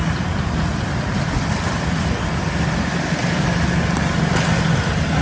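A motor vehicle engine running steadily, a low hum with no change in pace.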